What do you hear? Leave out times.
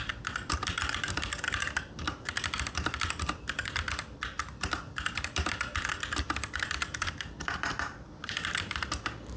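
Fast typing on a Royal Kludge RK61 mechanical keyboard fitted with brown tactile switches: a dense, continuous stream of key clacks.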